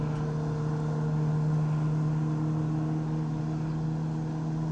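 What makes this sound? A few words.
boat motor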